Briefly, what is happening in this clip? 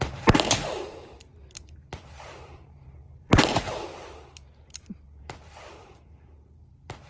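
Revolver shots from a 3-inch .357 Magnum revolver firing .38 Special in single action.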